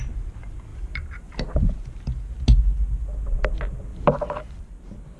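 Handling of a metal kart brake caliper by gloved hands while a piston is pressed in: a series of dull thumps and light clicks, with a brief squeak about four seconds in.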